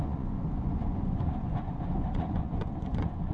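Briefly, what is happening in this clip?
A Chevrolet Silverado 3500 dually with a 6.6 L Duramax LB7 diesel, plowing snow.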